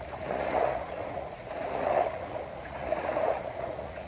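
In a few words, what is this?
waves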